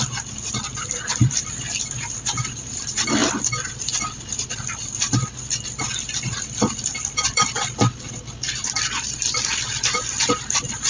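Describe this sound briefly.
A gloved hand kneading and squishing raw ground pork and beef mixed with egg and breadcrumbs in a ceramic bowl. Faint, irregular wet squelching and crackling.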